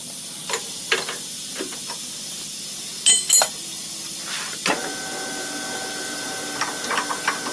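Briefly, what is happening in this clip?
Small metal clicks and taps as an end mill is fitted into a benchtop mill's R8 spindle.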